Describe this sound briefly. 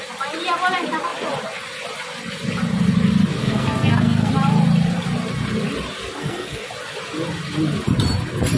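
Indistinct conversation among several people over a steady trickle of running water from aquarium filters and pumps, with occasional low rumbles.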